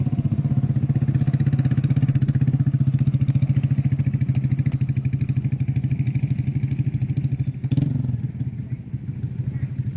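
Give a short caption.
An engine running steadily at an even idle, with a fast regular pulsing.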